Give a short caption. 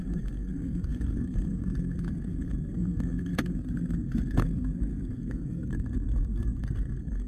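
Mountain bike riding along a snowy forest trail: a steady low rumble of tyres and wind buffeting the camera's microphone, with occasional sharp clicks and knocks as the bike jolts over bumps.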